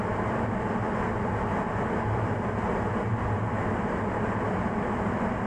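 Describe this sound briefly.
Running sound inside a rubber-tyred Sapporo Municipal Subway 9000-series train with Hitachi IGBT drive, travelling through a tunnel: a steady loud roar.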